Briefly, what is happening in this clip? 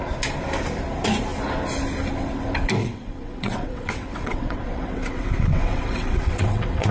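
Scattered clicks and knocks of things being handled over a faint steady hum.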